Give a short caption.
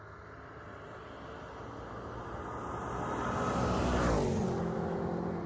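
Racing cars at full throttle passing close by.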